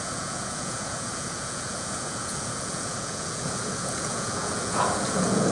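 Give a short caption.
Steady hiss of room background noise with a couple of faint ticks.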